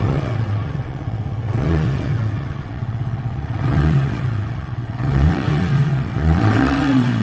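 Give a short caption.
Yamaha R15 V3's single-cylinder engine through its stock exhaust, revved up and down several times in long sweeps.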